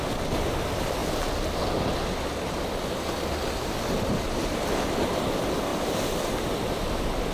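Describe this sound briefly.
Strong wind buffeting the microphone, heavy low rumble that swells and eases in gusts, over the steady wash of surf and waves breaking in rough, choppy water.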